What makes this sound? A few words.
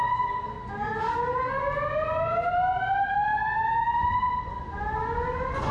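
siren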